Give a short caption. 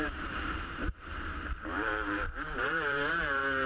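Motocross dirt bike engine at full race pace, revving up and falling back again and again as the throttle is opened, gears are shifted and the throttle is chopped for jumps and corners. Heavy wind rumble on the bike-mounted camera's microphone runs underneath.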